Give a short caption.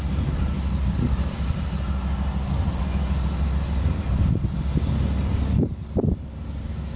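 Wind buffeting the camera microphone.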